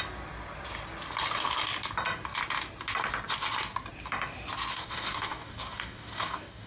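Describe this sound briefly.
Roasted nuts and raisins tipped from a bowl and spread by hand over a platter of rice.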